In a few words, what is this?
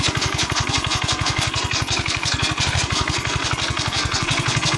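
small engine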